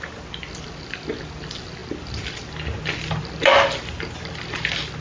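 Thick, sticky black bean sauce and noodles being stirred, a run of soft wet squishing and small clicks like stirring mac and cheese, with one sharp knock about three and a half seconds in.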